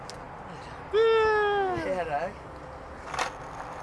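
A person's long, loud yell about a second in, held for nearly a second and falling slowly in pitch, followed by a brief bit of voice. A single short sharp snap comes about three and a half seconds in.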